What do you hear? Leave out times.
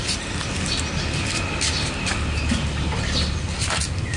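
Birds chirping in the background over a low steady hum, with scattered sharp clicks.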